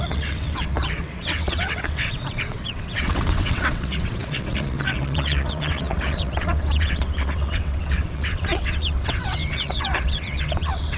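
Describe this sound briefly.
A brood of mallard ducklings peeping constantly, many short high calls overlapping, over a steady low rumble.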